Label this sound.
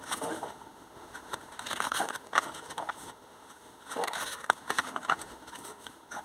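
paper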